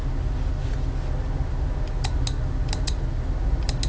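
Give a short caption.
Computer mouse button clicking, a few sharp clicks, mostly in quick press-and-release pairs, over a faint steady low hum.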